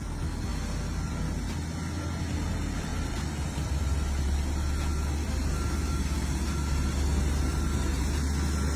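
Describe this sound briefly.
Dump truck's diesel engine running steadily while crushed gravel pours out of its raised bed through the open tailgate, a low engine hum under a rushing hiss of stone.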